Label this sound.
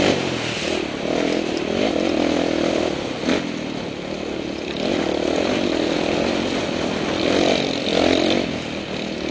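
dirt bike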